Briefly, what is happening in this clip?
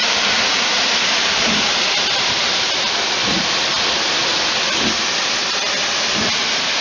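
Steam locomotive, an LMS Stanier Black Five 4-6-0, hissing steam with a loud, steady, unbroken hiss while standing at the platform.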